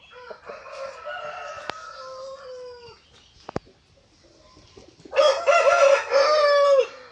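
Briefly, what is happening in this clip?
Aseel rooster crowing: four long crows.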